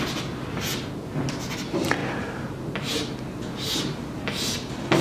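Chalk drawing on a blackboard: a series of short, faint scratchy strokes, about one or two a second.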